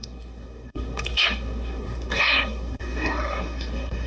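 A cat meowing repeatedly: five meows about a second apart, the loudest a short one a little under one and a half seconds in.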